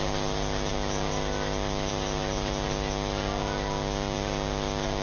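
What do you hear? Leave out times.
Steady electrical mains hum with a buzzing stack of overtones, unchanging throughout.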